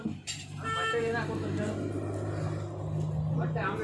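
A steady low engine hum, as of a motor vehicle idling, running under a brief voice about a second in.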